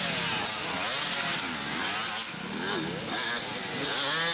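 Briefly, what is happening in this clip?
Several off-road dirt-bike engines revving up and down at once, the pitch rising and falling over and over as riders work their bikes over a tyre obstacle, with voices mixed in.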